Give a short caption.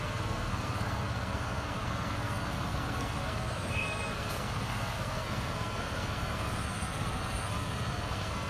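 Diesel engine of a 2017 Pierce Velocity fire engine running steadily as the truck pulls slowly out of its bay and onto the road.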